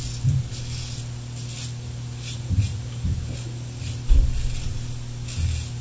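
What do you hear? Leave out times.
Double-edge safety razor scraping stubble on the upper lip in short, faint strokes, over a low steady hum.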